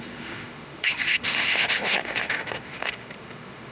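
Rubbing and scraping of hands moving a soft tape measure over a chunky yarn blanket, starting about a second in and dying away about three seconds in, with a few light clicks.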